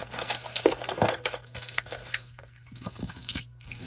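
Jewelry being handled and sorted by hand: a run of crinkly rustling with small clicks and clinks, busiest in the first three seconds, then a few scattered clicks.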